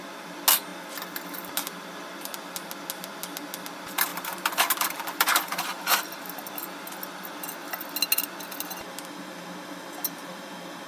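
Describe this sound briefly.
Sheet-metal work on a steel welding table.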